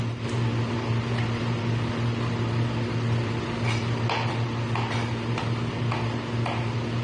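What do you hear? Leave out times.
Knife tapping down on a cutting board as yardlong beans are cut, about ten scattered short taps, over a loud steady low hum.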